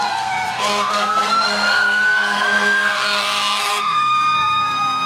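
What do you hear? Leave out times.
Several fire-truck sirens wailing at once, their rising and falling pitches out of step with one another.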